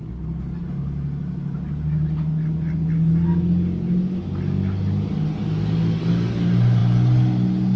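A motor vehicle going past, its engine a low hum that shifts in pitch, growing louder to a peak about seven seconds in and dropping away near the end.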